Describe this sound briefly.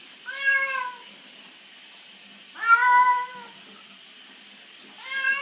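Domestic cat meowing in protest while being held and washed in a bath.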